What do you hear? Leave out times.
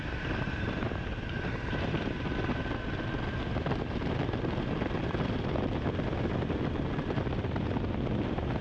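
Honda Hornet 900's inline-four engine running steadily while the motorcycle is ridden, mixed with constant wind noise over the microphone.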